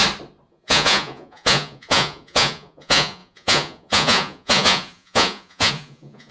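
Home-built compressed-air Nerf gun firing single shots in quick succession: about fourteen sharp air-blast cracks, roughly two a second at uneven spacing, each with a short fading hiss.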